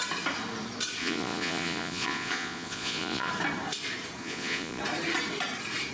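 A long metal spatula scraping and knocking against a large metal cooking pot as a heavy batch of fried rice is stirred, with irregular strokes about twice a second.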